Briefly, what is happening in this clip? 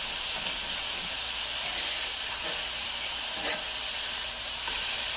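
Smash burger patties and onions sizzling on a stainless steel electric flat-top griddle, a steady hiss, with a few short clicks and scrapes of a metal spatula against the griddle plate.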